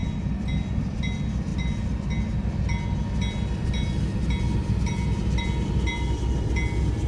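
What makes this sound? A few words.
train horn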